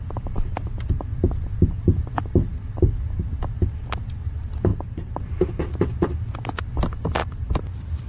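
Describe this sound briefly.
Crumpled aluminium foil and paper being handled and crinkled, a run of irregular sharp crackles over a steady low hum.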